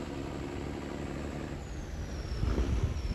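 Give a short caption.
M35 Reo deuce-and-a-half army truck under way, its engine revving up through the gears: the pitch climbs.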